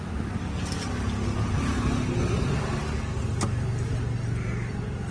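Motor vehicle engine running, growing louder partway through and then holding a steady hum, with a single sharp knock about three and a half seconds in.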